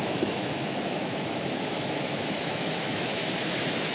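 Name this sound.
ocean surf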